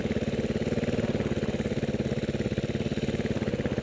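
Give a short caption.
Dirt bike engine running steadily.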